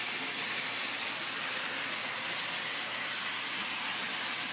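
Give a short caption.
Bachmann Gordon HO-scale electric model train, the locomotive pulling one coach along the track: steady motor and wheel running noise.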